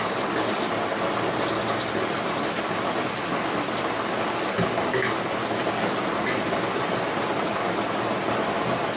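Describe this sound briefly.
Heavy rain falling steadily, an even hiss.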